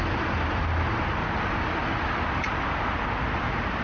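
Steady outdoor background noise with a low hum that eases about a second in, and one faint click near the middle.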